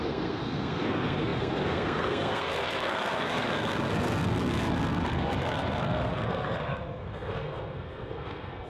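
Lockheed Martin F-35B's single Pratt & Whitney F135 engine in full afterburner as the jet lifts off and climbs away: a loud, rough jet noise with a crackle, at its loudest in the middle, then duller and quieter from about six and a half seconds in as the aircraft pulls away.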